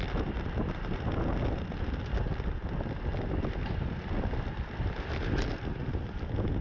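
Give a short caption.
Steady wind noise buffeting the microphone of a bike-mounted camera on a road bike racing at about 26 mph, with a few brief clicks scattered through it.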